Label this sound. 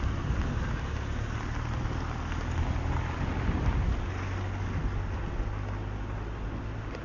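machinery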